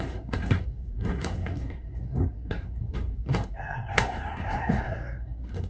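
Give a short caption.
Clicks and taps of fingers working the combination lock and zipper pulls of a hard-shell suitcase.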